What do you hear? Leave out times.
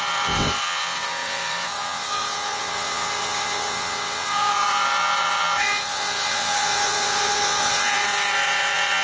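Router with a dovetail bit running at full speed, cutting through-dovetail tails in exotic hardwood along a dovetail jig.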